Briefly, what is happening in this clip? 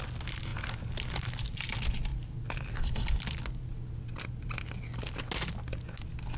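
Hands crushing and crumbling a block of gym chalk in loose powder: irregular crunches and soft crumbling with sharper snaps now and then. The chalk is very hard and crunchy.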